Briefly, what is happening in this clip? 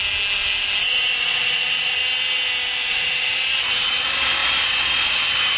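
Coping saw cutting a wooden knife-handle block: quick back-and-forth strokes in three runs with short pauses between them.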